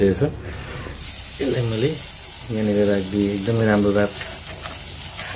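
Marinated chicken leg sizzling on a wire grill over a red-hot fire, a steady high hiss. A low voice sounds three times over it, briefly near the start, again around one and a half seconds in, and longer from about two and a half seconds in.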